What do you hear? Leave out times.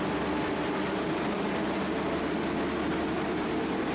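Transport for Wales Class 175 diesel multiple unit pulling out of a station, its underfloor Cummins diesel engines working hard.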